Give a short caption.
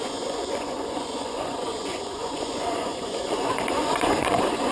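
Onboard sound of an Axial SCX10 Honcho 1/10-scale electric RC rock crawler driving over loose gravel and rocks: its motor and drivetrain running under a dense clatter of tyres on stones and rattling parts.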